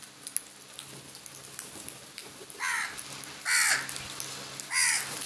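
Flock of house crows feeding: light scattered ticks of beaks pecking at grain on concrete, then three loud caws about a second apart in the second half.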